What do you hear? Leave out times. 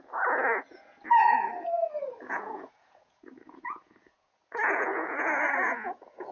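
Nine-day-old Labrador retriever puppies whimpering and squealing in short cries.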